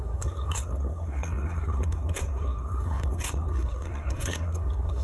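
Knife blade whittling a stick, shaving off bark in short, irregular scraping strokes, about one or two a second.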